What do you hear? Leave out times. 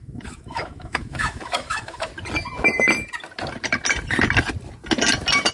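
Steel Sherman tank track parts and a hydraulic puller being worked and handled: irregular metal clinks and knocks, some ringing briefly.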